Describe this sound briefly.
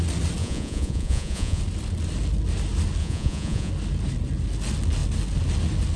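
Typhoon wind and heavy rain battering a moving car, heard from inside.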